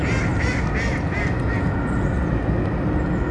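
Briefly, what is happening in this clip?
Mallard ducks quacking.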